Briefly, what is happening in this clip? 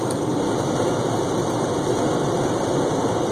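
Single-engine propeller airplane's engine and propeller droning steadily, heard inside the cockpit.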